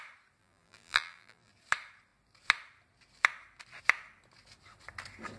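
Kitchen knife slicing peeled raw banana on a wooden cutting board: six sharp knocks of the blade reaching the board, about one every three quarters of a second, then a few lighter taps near the end.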